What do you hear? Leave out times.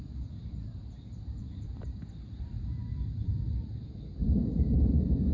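Thunder from an approaching storm rumbling low and continuously.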